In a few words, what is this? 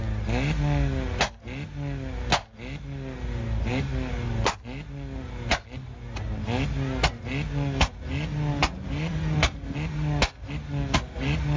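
car exhaust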